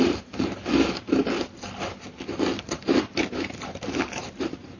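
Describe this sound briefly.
Purple crushed ice being chewed close to the microphone: rapid, continuous crunching and grinding of the icy granules between the teeth.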